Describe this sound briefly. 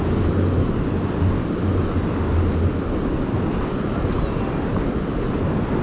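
Wind buffeting the microphone in uneven gusts over the steady wash of sea surf.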